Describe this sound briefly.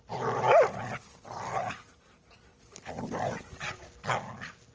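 Two Brittany spaniels play-fighting.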